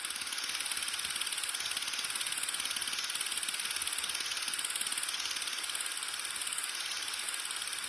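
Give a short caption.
Steady static hiss with a fast, fine crackle, matching the scratched old-film look on screen.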